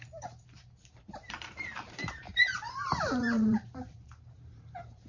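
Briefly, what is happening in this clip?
Young puppies whimpering in short high calls while they play-wrestle.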